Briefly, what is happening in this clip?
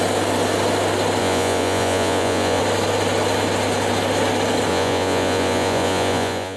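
Portable band sawmill's engine running steadily with a constant low hum, while the cutterhead travels back and has its height reset between cuts, not cutting.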